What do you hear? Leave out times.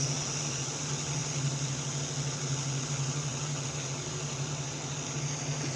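Handheld butane heat tool running with a steady hiss, blowing hot air onto the heat-shrink tubing of a crimped female spade connector to shrink it.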